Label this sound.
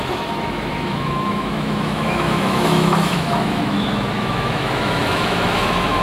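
traffic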